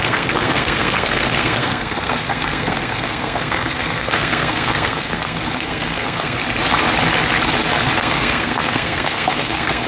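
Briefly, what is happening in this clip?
Cream sauce simmering in a frying pan, bubbling steadily with many small pops.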